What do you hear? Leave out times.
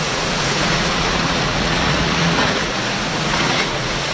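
Twin Mercury 250 hp outboard engines on a Sea Vee center-console boat running at speed, a steady low hum under the loud rush of breaking waves, spray and wind.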